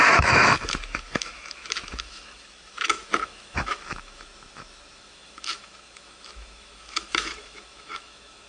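Handling noise close to the camera microphone: a short loud rustle at the start, then scattered light taps and clicks, a few in quick pairs.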